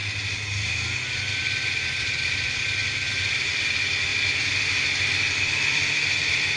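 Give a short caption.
Snowmobile running steadily along a trail, engine and track noise with a steady high whine.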